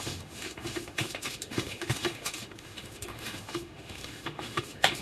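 A hand squishing and mixing a wet fish-roe fritter batter in a stainless steel bowl: irregular wet squelches with small clicks against the bowl.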